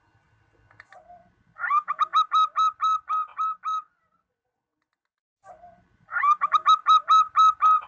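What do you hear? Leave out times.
Female zebra dove (perkutut) calling to a male.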